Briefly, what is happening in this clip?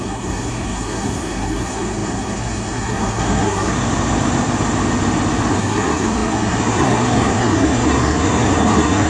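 Diesel engine of an HST's Class 43 power car idling at the platform with a steady low hum.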